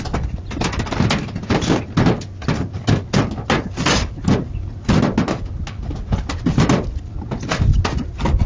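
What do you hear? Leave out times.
Hammer blows on a sheet-metal valley gutter, knocking its lip down and tucking it under the edge of the tiles.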